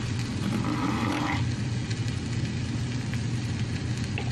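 A steady low mechanical hum, with one brief louder handling noise about a second in.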